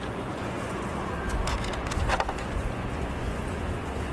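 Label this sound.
background noise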